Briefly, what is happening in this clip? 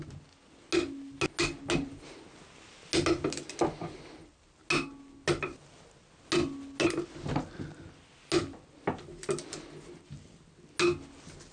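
Ratchet of a long-handled socket wrench clicking as bolts on a Volvo Penta 130S saildrive's housing flange are snugged up.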